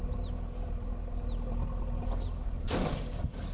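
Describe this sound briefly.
Diesel engines of a JCB 3DX backhoe loader and a Mahindra Arjun tractor running steadily while the backhoe digs.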